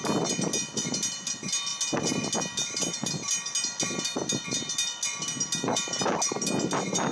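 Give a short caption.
Baldwin RS4TC diesel locomotive's air horn sounding a chord of steady tones in the grade-crossing pattern: two long blasts, one short.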